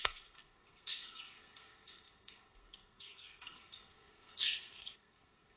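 Pet budgerigars chirping in short, high calls, with a few louder calls near the start, about a second in, and again about four and a half seconds in.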